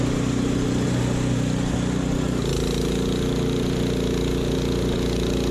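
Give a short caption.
Craftsman walk-behind snowblower's gas engine running steadily under load while blowing snow.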